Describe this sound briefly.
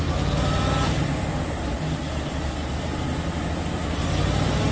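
1985 Ford F600 bucket truck running, its 6.1L V8 gas engine a steady drone.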